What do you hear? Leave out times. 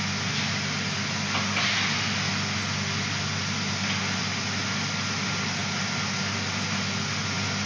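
Shot blasting machine for steel bars and rebar running, with its roller conveyor: a steady, dense rushing noise over a low even hum.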